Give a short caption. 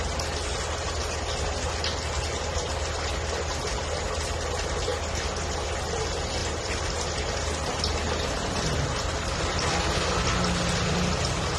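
Aquarium filter water splashing and trickling steadily into the tank, with a faint steady electrical hum from the equipment underneath.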